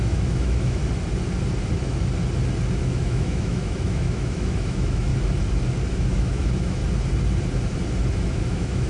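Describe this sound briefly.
Ford Fiesta driving at steady speed, heard from inside the cabin: a constant low rumble of tyre and engine noise that does not change.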